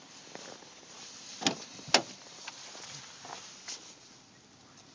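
Car door being opened and climbed through: two sharp knocks about one and a half seconds in, then a few softer clicks and rustles.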